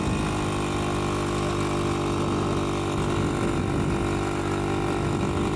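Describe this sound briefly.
Vintage Monark M400 motorcycle engine running at a steady cruising pace, its note holding level with no revving up or down.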